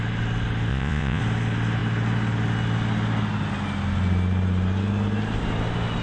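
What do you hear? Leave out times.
John Deere 8520 tractor's six-cylinder diesel engine working under load as it pulls a disc cultivator through a field.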